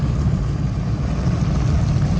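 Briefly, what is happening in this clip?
Chicken sizzling in a steaming pan on a gas stove, over a steady low rumble, as a plastic spatula stirs it.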